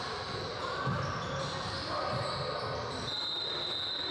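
Basketball game in a reverberant gym: a ball bouncing on the hardwood court over a background of voices, then a referee's whistle blows one steady note for about a second, about three seconds in, stopping play.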